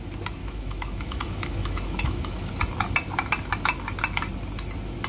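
Metal spoon stirring a milk, sugar and yeast mixture in a bowl, its edge clicking against the sides, with a run of quicker clinks about two and a half seconds in.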